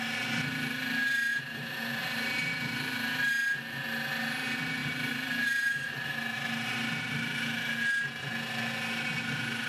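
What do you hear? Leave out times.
Tormach PCNC 1100 CNC mill running a 60-degree single-form V thread mill through a first-pass external thread cut in 6061-T6 aluminium bar at 60 inches per minute: a steady machining whine.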